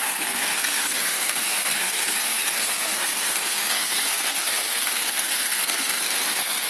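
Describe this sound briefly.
Fountain jets spraying and splashing back into the basin: a steady, unbroken hiss of falling water.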